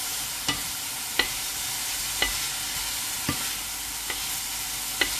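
Diced ham, onion and mushrooms sizzling in a stainless steel frying pan, with a wooden spatula stirring them and knocking against the pan every second or so.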